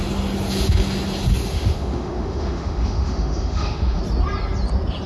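Birds calling with short, repeated chirps from about three seconds in, over a low outdoor rumble. A couple of thumps come about a second in, and a faint steady hum stops about two seconds in.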